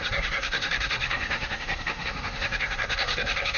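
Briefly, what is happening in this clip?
Shiba Inu panting quickly and steadily, close up, while being petted.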